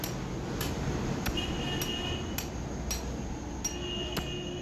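Light hammer taps on a steel drift, about two a second, driving a tapered roller bearing down onto a differential crown-wheel carrier to seat it. Several taps leave a brief metallic ring.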